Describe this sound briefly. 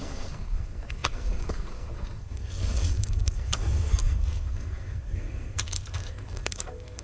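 Tree-climbing hardware being handled: metal carabiners, a rope pulley and an ascender clinking and clicking as rope is pulled through gloved hands, in a string of short sharp clicks over a steady low rumble.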